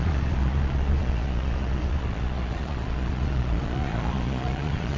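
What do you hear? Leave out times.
Steady city road traffic: a continuous low rumble of passing vehicles.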